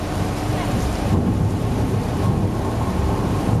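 Staged thunder effect: a long, low rumble that swells about a second in, over the steady hiss of water falling from an overhead sprinkler rain effect.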